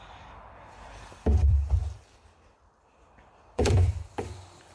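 Two heavy, dull thuds about two seconds apart, each dying away within half a second.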